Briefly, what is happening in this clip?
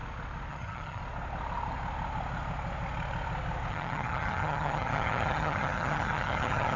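Heritage train on the North Norfolk Railway approaching and drawing level.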